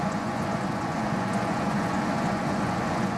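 A pot of tomato meat sauce simmering while it is stirred with a wooden spoon, over a steady low hum.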